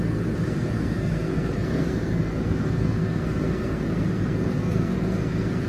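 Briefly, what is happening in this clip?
Heavy truck engine running steadily at a raised, even speed, as when a wrecker's engine drives its winches under load.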